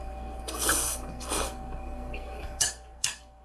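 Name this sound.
eating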